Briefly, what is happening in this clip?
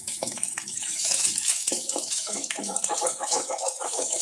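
Chicken wings and sliced onion sizzling in a hot wok, a steady hiss, while a spatula stirs them and clicks and scrapes against the pan.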